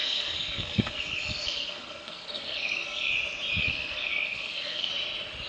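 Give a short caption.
Background chorus of birds and insects chirping steadily.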